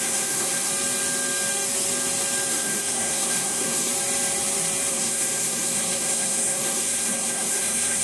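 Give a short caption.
CNC router spindle running and its bit carving a face relief into a bamboo chopping board.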